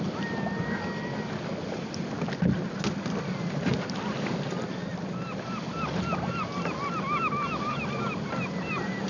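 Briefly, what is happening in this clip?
A small fishing boat's engine running steadily.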